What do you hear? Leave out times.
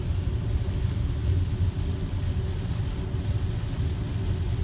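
Heard from inside a Tesla electric car cruising at about 50 mph through heavy rain: a steady low rumble of tyres on the soaked highway.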